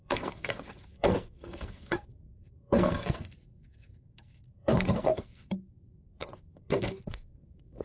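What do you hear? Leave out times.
Dry sticks and branches snapping and knocking together as firewood is broken up. A long crunching rustle comes first.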